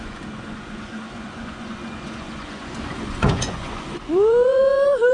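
Lifted Ford F-150's 5.0 V8 running slowly as the truck comes down a dirt slope, with one thump about three seconds in. Near the end a person shouts a long, loud "woo-hoo" that rises and then holds.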